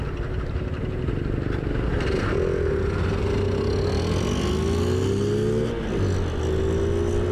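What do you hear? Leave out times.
Honda CG 160 Titan's single-cylinder four-stroke engine pulling away from a stop and accelerating through the gears.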